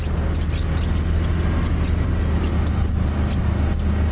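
1989 Chevrolet K2500's 350 small-block V8 running at a steady pitch in first gear, four-wheel-drive low, heard from inside the cab while the truck works on a snowy hill. Many small sharp clicks and crackles come over the engine throughout.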